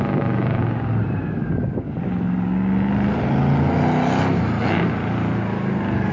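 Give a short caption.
Engine of a monster-truck school bus driving a circuit on its big off-road tyres. It revs up and eases off several times, rising and falling in pitch as the bus speeds up and slows.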